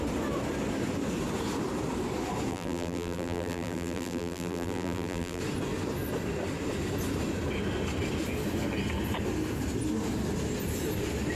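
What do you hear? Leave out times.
Freight train cars rolling past close by: a steady heavy rumble and rattle of steel wheels on the rails, with a few faint brief high squeaks and clicks. The cars passing are tank cars and centerbeam flatcars loaded with lumber.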